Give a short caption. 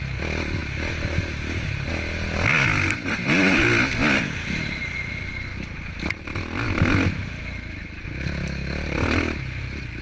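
Dirt bike engine revving hard and backing off again and again as it is ridden through corners and straights, its pitch climbing and dropping repeatedly. Frequent sharp knocks and clatter from the bike bouncing over rough ground run through it.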